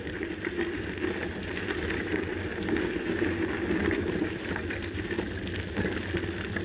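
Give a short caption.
Mountain bike rolling on a gravel dirt road: a steady rumble of tyres on loose stones and the frame rattling.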